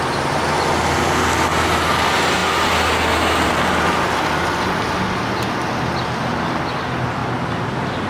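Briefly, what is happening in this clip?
Road traffic noise.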